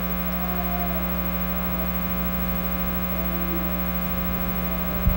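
Steady electrical mains hum in the church sound system, with a brief low thump near the end.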